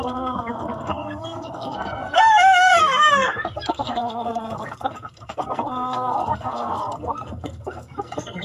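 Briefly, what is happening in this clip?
Roosters crowing and clucking again and again.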